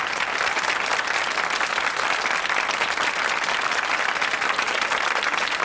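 Studio audience applauding, a steady, dense clapping that holds at an even level throughout.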